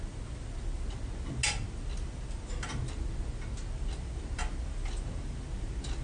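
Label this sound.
clicks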